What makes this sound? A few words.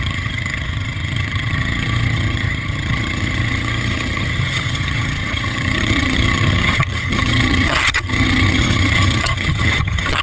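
dirt bike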